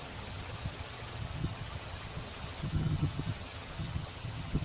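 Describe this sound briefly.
Chorus of field crickets and other insects singing in dry late-summer grass: a steady pulsing trill over a continuous high buzz.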